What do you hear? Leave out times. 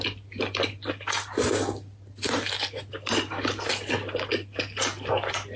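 Close-miked chewing and biting: a dense run of short wet smacks and crunchy bites as food is eaten from chopsticks, over a steady low hum.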